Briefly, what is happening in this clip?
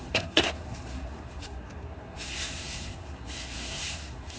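Clear plastic bag crinkling in two bursts as it is handled and opened, with a few sharp knocks of objects such as scissors and chopsticks set down on a wooden tabletop, over a low steady hum.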